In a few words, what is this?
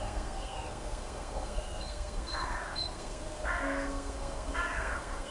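bird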